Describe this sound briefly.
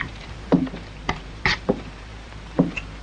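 A man wolfing down beans and bread: about a dozen short, irregular eating noises, clicks and scrapes with chewing, spread unevenly.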